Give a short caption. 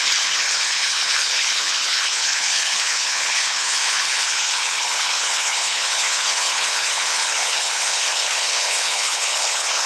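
Turbocharged diesel engine of a John Deere 4010-bodied light pro stock pulling tractor running flat out under load on a pull.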